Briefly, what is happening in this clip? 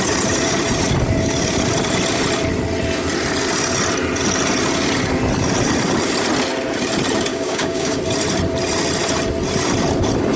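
Wood lathe running with the blank spinning while a turning tool cuts into the wood: a steady motor hum under a rough scraping hiss, broken by frequent short catches of the tool on the wood.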